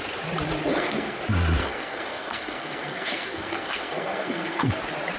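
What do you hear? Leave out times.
Irregular knocks and clicks of footsteps over rock and shallow water in a stream, with light water sounds.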